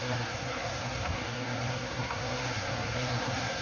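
Beef and vegetables sizzling in an enameled cast-iron Dutch oven as a wooden spoon stirs them, with a couple of light knocks of the spoon against the pot. A steady low hum runs underneath.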